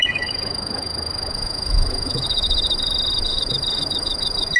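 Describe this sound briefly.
Crickets and other night insects calling: a steady high whine and a fast pulsed chirping that stops and starts.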